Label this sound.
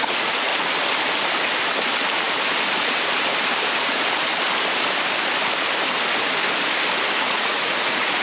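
waterfall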